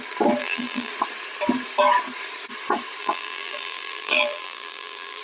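Ground beef sizzling in hot olive oil in the stainless steel inner pot of an Instant Pot on its sauté setting, with a wooden spoon scraping and knocking against the pot several times as the meat is stirred and broken up. The loudest knock comes about four seconds in, and after it only the steady sizzle remains.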